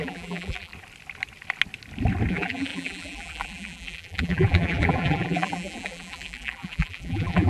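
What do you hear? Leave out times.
Underwater bubble noise from a diver's breathing.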